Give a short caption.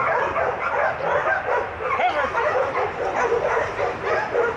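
Many dogs barking and yipping at once in a continuous, overlapping chorus.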